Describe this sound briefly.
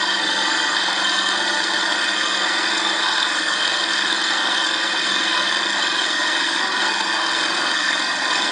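Chester benchtop milling machine running under load.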